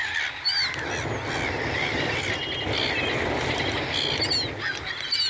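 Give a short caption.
A flock of gulls calling, many short overlapping calls.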